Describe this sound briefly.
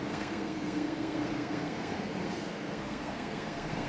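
Inside a MAN 11.220 midi bus under way: the diesel engine and ZF automatic gearbox, nearly covered by the very loud air-conditioning blowing.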